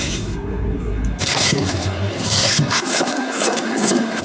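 Irregular crisp clicks and crackling from handling and cutting fresh çiriş (foxtail lily) stalks, starting about one and a half seconds in after a low steady hum.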